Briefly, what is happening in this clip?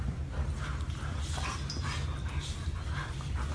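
Soft whimpers and snuffles from a dog nuzzling a small monkey at play, over a steady low hum.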